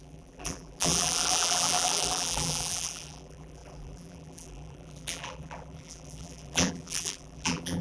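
Cordless electric screwdriver running on a screw in a clothes dryer's drum support bracket for about two seconds, then a series of short knocks and clicks of handling the tool, screws and metal bracket.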